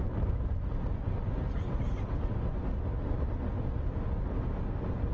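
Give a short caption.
Steady low road and engine rumble of a Mercedes-Benz car driving at speed, heard from inside the cabin.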